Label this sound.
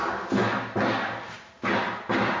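thump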